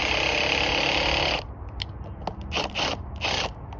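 Cordless drill running steadily as it drives a screw into a tree trunk, stopping about one and a half seconds in, then three short bursts as the screw is snugged down.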